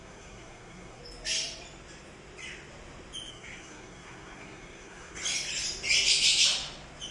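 Mating cats giving a few short, high hisses and squeaks, with the longest hiss about five and a half seconds in, lasting over a second.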